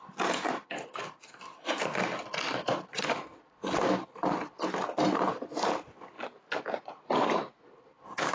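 Clear plastic blister packaging and small cardboard boxes being handled and packed into a carton: irregular crinkling, rustling and light knocks, coming in quick bursts.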